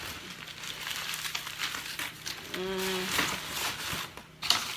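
Paper and packaging rustling and crinkling in irregular bursts as gifts are rummaged through and handled, with a short hummed 'mm' from a woman about two and a half seconds in.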